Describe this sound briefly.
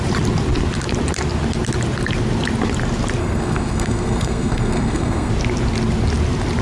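A cat licking and chewing food off a plastic spoon.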